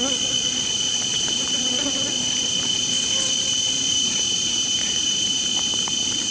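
Insects trilling steadily in several high, even tones, with a lower buzz near the start that fades within the first second.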